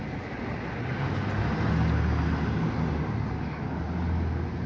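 Road traffic on a busy city avenue: vehicles passing, a steady hiss of tyres and engine rumble that swells as cars go by, loudest about two seconds in.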